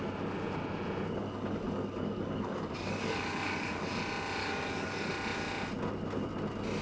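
Polishing bench (Pliestbock) running with a steady hum while a knife blade is held against its cloth buffing wheel. A louder, higher hiss of the blade on the wheel comes in about two and a half seconds in, lasts about three seconds, and returns briefly near the end.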